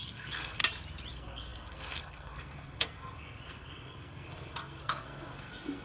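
Pond water sloshing as a pot and bowls are dipped and rinsed at the water's edge, with a few sharp knocks over a steady low rumble. Faint high chirps come near the end.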